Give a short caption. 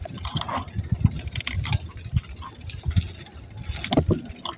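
A bicycle rattling and clinking over rough ground, with a few sharp knocks and brief thin high squeaks.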